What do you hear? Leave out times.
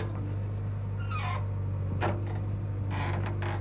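JCB 3DX backhoe loader's diesel engine running with a steady hum while the backhoe arm works, with sharp clanks from the arm and bucket, a falling creak, and a run of clicks as the bucket digs into the soil.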